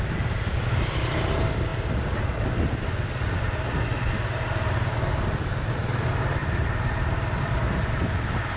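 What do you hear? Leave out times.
Steady wind rumble on the microphone mixed with road and engine noise from riding along a paved road.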